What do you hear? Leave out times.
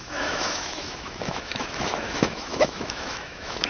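Footsteps and rustling through grass on a steep bank, with a few short sharp snaps or clicks.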